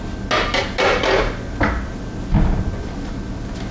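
Kitchen clatter: a quick run of sharp clicks and knocks about half a second to one and a half seconds in, then two more knocks, the last a dull thump.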